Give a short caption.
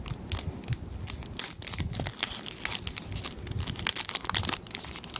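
Foil wrapper of a Pokémon trading card game booster pack being torn open and crinkled by hand: a dense run of sharp, high crackles.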